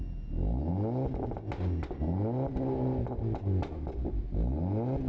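Audi A4 exhaust, its two resonators replaced by cylinder resonators and the stock muffler kept, as the engine is revved three times. Each rev climbs in pitch and falls back to idle.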